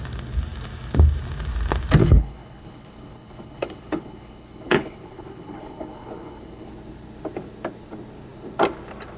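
Vinyl 45 turntable at the end of side: groove and surface noise with a couple of thumps, which cuts off suddenly just under two and a half seconds in as the stylus leaves the record. Then sparse, faint clicks and ticks from the turntable mechanism as the arm moves away.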